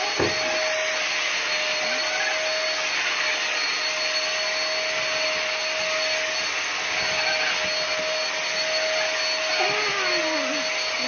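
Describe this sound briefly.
A MAXHEALTH vacuum cleaner running steadily, its brush head on an extension pipe sucking over a mattress, with a constant motor hum and a high whine.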